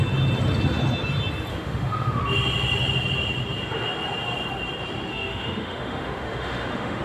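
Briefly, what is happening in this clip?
John Deere tractor's diesel engine running steadily.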